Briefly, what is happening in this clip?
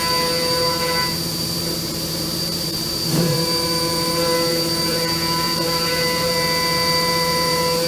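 Haas MiniMill2 CNC mill's spindle driving a cutter through aluminum under flood coolant: a steady machine whine made of several tones, with coolant hiss, the tones shifting slightly as the cut goes on.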